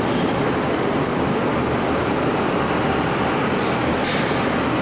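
Steady rumble of a pickup truck with a slide-in camper driving slowly up the steel loading ramp onto a car ferry, with a couple of faint clicks.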